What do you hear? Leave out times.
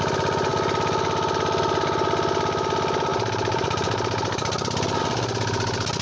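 Small F170 single-cylinder diesel engine running with a steady, rapid diesel knock.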